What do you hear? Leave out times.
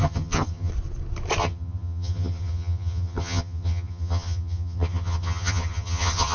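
A hobby box of 2021 Upper Deck Series One hockey card packs being torn open by hand, with the foil card packs crinkling and rustling as they are pulled out and handled. The tearing and crinkling come in several bursts.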